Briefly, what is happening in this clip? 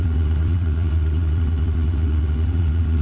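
Van's RV-4 light aircraft's piston engine and propeller droning steadily in cruise flight, heard from inside the cockpit.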